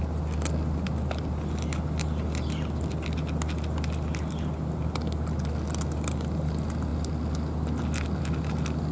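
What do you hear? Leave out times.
Several cats crunching dry cat food.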